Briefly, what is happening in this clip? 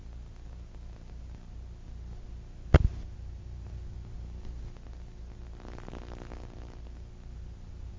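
Steady hiss and low electrical hum from the blank end of a videotape playing with no recorded sound.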